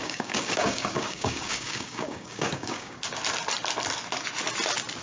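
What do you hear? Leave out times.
Plastic and foil wrapping crinkling as a cardboard trading-card box is opened and its foil card packs are handled and stacked, in irregular crackly spells with sharp taps between them.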